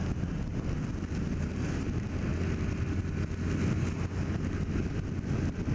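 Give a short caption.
Honda CG 150 Fan motorcycle's single-cylinder engine running steadily at cruising speed, with wind noise on the camera microphone and tyre noise on a wet road.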